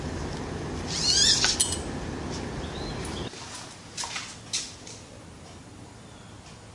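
A bird chirps a quick run of high, warbling notes over a steady low hum. The background then drops abruptly to a quieter level, and two light clicks follow, as of bicycle parts being handled.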